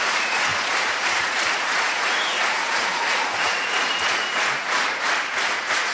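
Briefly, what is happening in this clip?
Large audience breaking into steady applause.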